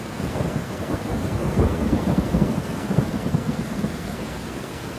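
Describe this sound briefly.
Heavy rain falling.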